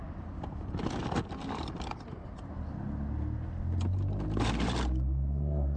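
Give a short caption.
Hard plastic toy animals and fence pieces clattering and scraping as a hand rummages through a tub of them.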